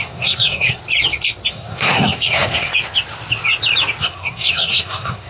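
Young Polish and Faverolles chickens peeping, a constant run of short high cheeps several times a second, with a brief rustle about one and a half seconds in.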